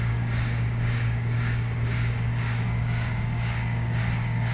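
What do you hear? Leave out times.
A machine running steadily.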